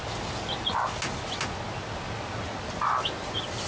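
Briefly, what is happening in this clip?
Broody hen clucking softly in runs of quick, rhythmic clucks.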